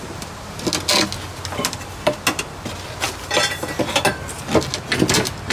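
Plywood board knocking and scraping against the golf cart's battery compartment as it is bent and worked down into place: a run of irregular clicks, knocks and short scrapes.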